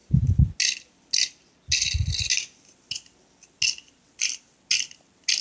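Plastic toy pieces clicking and rattling as they are handled, with a run of sharp clicks about every half second and a couple of dull low thumps.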